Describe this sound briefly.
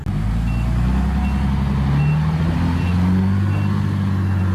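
Diesel dump truck engine revving up and running hard to drive the hydraulic hoist as the loaded bed tips.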